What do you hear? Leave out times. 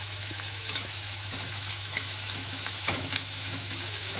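Sliced onions and green chillies sizzling in oil in an iron kadai, with a spatula scraping and clacking against the pan as they are stirred, in bursts of quick knocks.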